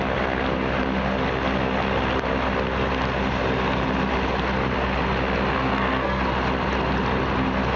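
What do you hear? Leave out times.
Westland Merlin HM1 helicopter running steadily, with the even, pulsing hum of its rotors over a broad turbine rush and no change in pitch.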